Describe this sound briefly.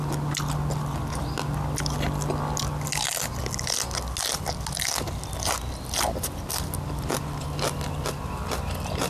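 Close-miked chewing and crunching as a person eats spicy stir-fried frog with raw vegetables. There are sharp crunches throughout.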